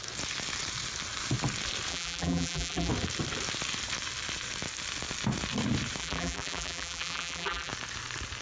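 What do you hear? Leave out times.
Oil sizzling steadily in a cast-iron pan around frying koi fish, with scattered pops and clicks as sliced onions and green chillies are added on top.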